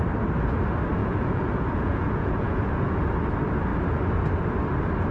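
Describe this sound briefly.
Steady cabin noise inside an Embraer ERJ-145 in flight: an even rush of airflow and the drone of its rear-mounted Rolls-Royce AE 3007 turbofans, with a faint steady high tone.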